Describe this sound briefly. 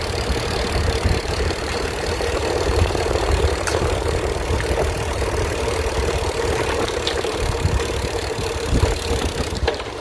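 Slow-moving vehicle running with a steady low rumble and a constant hum.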